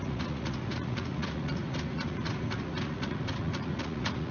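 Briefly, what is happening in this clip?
1943 Arter A3-16 rotary surface grinder running and grinding parts, its belt- and gear-driven wheel spindle and rotating chuck giving a steady mechanical hum with a rapid, even ticking.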